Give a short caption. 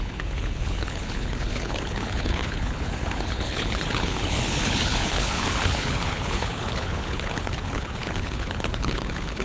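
Steady rain on a city street, full of fine dripping ticks over a low rumble.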